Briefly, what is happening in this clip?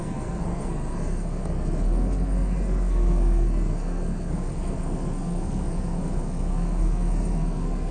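Steady low rumble of street traffic and vehicle engines.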